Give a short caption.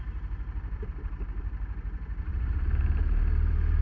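Off-road vehicle engine running under throttle over a rough dirt trail, with a heavy low rumble from the ride.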